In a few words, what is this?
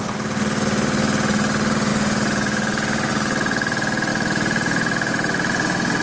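walking tractor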